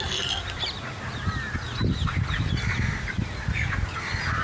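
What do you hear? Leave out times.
Birds calling repeatedly in short chirps and honking calls, with a few low knocks of a spoon against a bowl and pan.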